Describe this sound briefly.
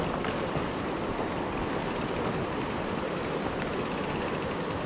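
Mountain bike rattling over a rough trail while riding.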